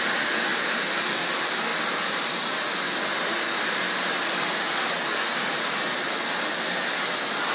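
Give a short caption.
Vacuum cleaner running steadily, a high whine over the rush of its airflow, as it is used on a dog's coat.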